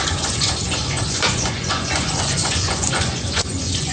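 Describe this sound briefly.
Water running from a garden hose and splashing onto a motorcycle's wheel and the wet paving below, a steady hiss and patter.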